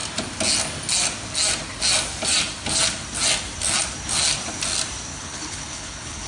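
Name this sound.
ratchet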